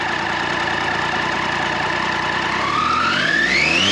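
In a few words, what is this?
motorcycle engine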